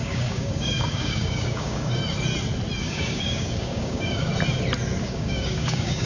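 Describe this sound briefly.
Outdoor ambience of birds calling, repeated short high chirps and falling whistles, over a steady low hum.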